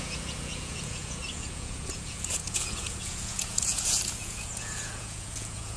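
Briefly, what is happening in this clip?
Lister CS-type 6 hp single-cylinder, water-cooled, slow-speed diesel engine running steadily, with an even low beat.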